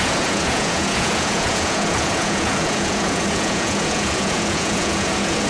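Pneumatic forging hammer at work, its ram hammering a red-hot steel bar into steel balls, in a loud, steady, dense din with a low hum underneath.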